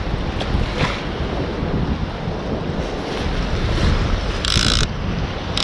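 Wind buffeting the microphone, a steady low rumble over the wash of waves against the pier. There is a short burst of hiss about four and a half seconds in and another right at the end.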